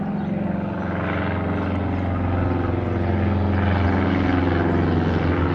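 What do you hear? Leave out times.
PZL-110 Koliber 160A light aircraft climbing out at take-off power, its four-cylinder Lycoming O-320 engine and propeller growing louder as it approaches and passes overhead, the pitch dropping as it goes by.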